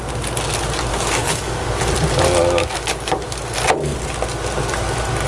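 Crinkling and crackling of a reflective bubble-foil insulation panel being handled and pressed into a ceiling vent opening, over a steady low hum.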